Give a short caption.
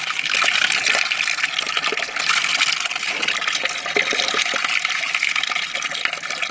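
Spring water pouring steadily from a fountain spout and splashing into a stone basin.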